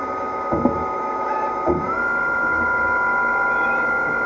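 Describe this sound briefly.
Twin-spindle CNC lathe running while machining a small brass part.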